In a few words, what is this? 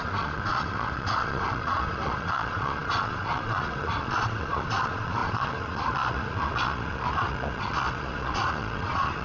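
model train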